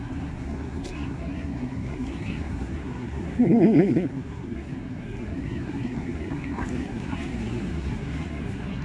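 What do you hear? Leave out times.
Muscovy ducklings peeping now and then as they peck grain, over a steady low rumble.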